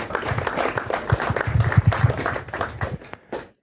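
Audience applauding, a dense patter of many hands that dies away about three seconds in, leaving a few last scattered claps.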